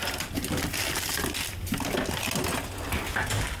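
Irregular clicks, knocks and rustling from objects being handled and set down, such as plastic parts and tools being moved about.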